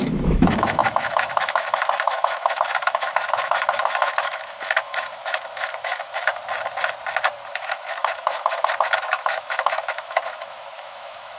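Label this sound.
ratchet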